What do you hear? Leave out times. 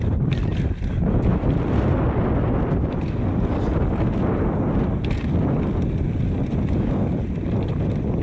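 Wind buffeting the microphone of a camera on a fast downhill mountain-bike descent, over the steady rumble of knobby tyres on a dirt trail and the bike rattling over roots and bumps.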